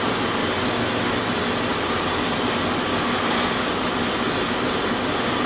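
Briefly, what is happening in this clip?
Steady room tone: an even background hiss with a faint low hum.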